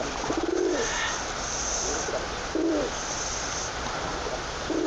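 Pigeons cooing faintly: three short, low coos about two seconds apart.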